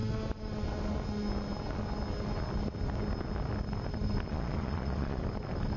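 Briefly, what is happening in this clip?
DJI Phantom quadcopter's motors and propellers running, heard from its onboard camera: a steady hum with a high whine, under a rough rushing noise.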